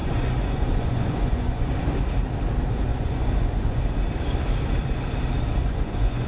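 A light single-engine propeller plane's engine and propeller running steadily, heard from inside the cockpit, as the plane lines up and rolls down the runway at the start of its takeoff.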